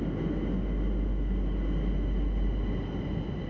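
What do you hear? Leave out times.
Madrid Metro train pulling out of the platform, its motor hum rising in pitch as it speeds up, with steady high whining tones above.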